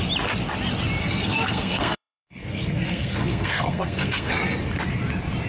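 Outdoor lakeside ambience with small birds chirping now and then over a steady background hum. The sound drops out completely for a moment about one and a half seconds in.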